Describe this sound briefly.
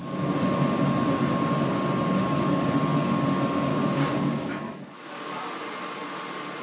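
Foundry melting furnace running with a steady rushing noise and a thin steady whine.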